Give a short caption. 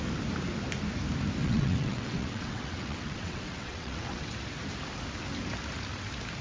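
Steady rain.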